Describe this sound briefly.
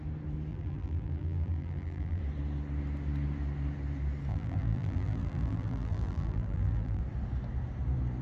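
Road traffic.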